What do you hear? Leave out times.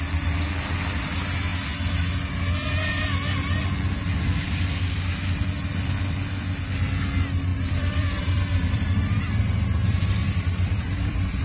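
Blade 230S electric RC helicopter in flight, its carbon-fibre and metal rotor head spinning: a steady high motor whine over the low buzz of the rotor blades. It rises and falls in loudness and pitch as the helicopter manoeuvres.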